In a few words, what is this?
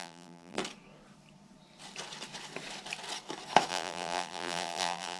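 paper packaging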